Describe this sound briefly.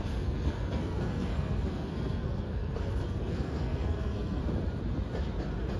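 Covered hopper cars of a freight grain train rolling past: a steady, loud low rumble of steel wheels on the rails, with a few faint clicks.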